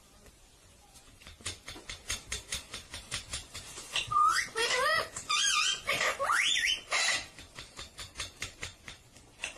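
Indian ringneck parakeet giving warbling, wavering whistled calls with sharp upward glides, loudest in the middle, set between runs of rapid sharp clicks at about five a second.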